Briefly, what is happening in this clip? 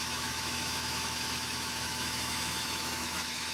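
Electric motor of a shop-made four-facet drill bit grinder running, with its wheel grinding a drill bit: a steady whine over a low hum.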